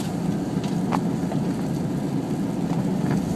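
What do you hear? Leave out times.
Car engine running steadily, heard from inside the cabin as a low hum, with a few scattered light ticks.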